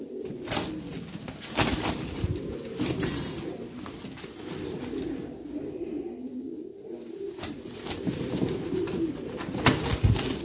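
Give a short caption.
Domestic pigeons cooing without a break, several low warbling coos overlapping. A few sharp knocks and clicks cut in now and then.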